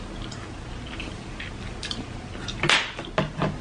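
A crisp bite into a fresh cucumber spear about three seconds in, followed by two softer crunches as it is chewed, picked up by a close microphone; a few faint ticks before it.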